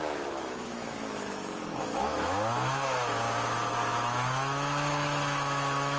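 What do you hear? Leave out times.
Stihl MS170 two-stroke chainsaw running while carving into a wooden post, its engine pitch rising and falling as the throttle is worked.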